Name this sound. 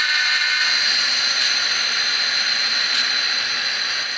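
model locomotive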